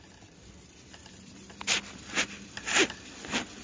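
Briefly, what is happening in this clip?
Handling noise: short rasping rubs and scrapes close to the phone's microphone as it brushes against a knit sweater.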